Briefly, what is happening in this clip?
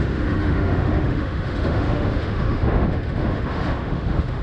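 Honda CD70 motorcycle riding along, its small four-stroke single-cylinder engine running steadily under wind buffeting the microphone, with scattered clicks and knocks.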